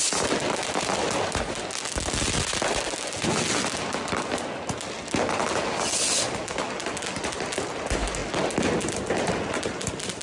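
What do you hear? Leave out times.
Fireworks and firecrackers going off in the street: a near-constant crackle of small bangs with several louder booms.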